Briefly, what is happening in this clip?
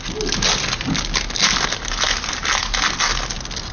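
Foil wrappers of Donruss basketball trading-card packs crinkling as a pack is handled and torn open, a dense run of irregular crackles.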